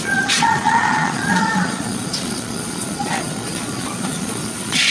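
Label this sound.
animal call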